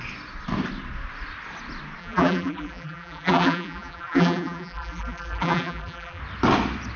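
Padel balls being struck and bouncing: a series of sharp hollow knocks, about seven in all, roughly a second apart, the loudest near the middle.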